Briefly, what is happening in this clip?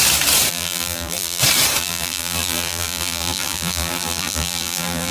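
Thin plastic shopping bag rustling and crinkling as hands handle it and rummage inside, with many small crackles.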